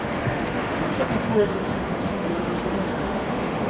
NYC, grand central station, main hall, pedestrians, hum of voices;
NY, USA, 15 February 2014